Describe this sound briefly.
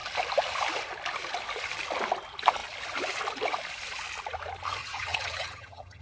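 Hands splashing and sloshing shallow river water in repeated surges, with a few sharp slaps.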